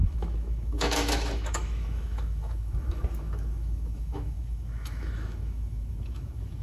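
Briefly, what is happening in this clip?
Scattered light clicks and taps of ATV parts and hardware being handled.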